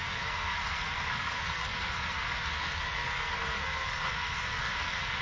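Diesel locomotive sound from the LokSound sound decoders of a five-unit HO-scale BNSF lashup, playing through the models' small speakers: a steady engine drone with a low rumble beneath it.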